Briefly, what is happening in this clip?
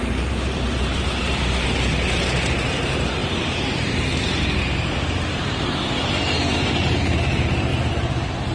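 Road traffic passing on a bridge roadway: a steady low rumble of passing vehicles.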